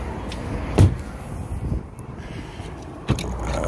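A Land Rover LR4 door shut with a single solid thump about a second in, followed by a lighter click near the end.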